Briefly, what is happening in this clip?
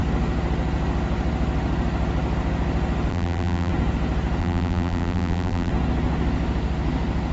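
A steady low electrical hum that does not change at all; no stitching bursts or other events are heard.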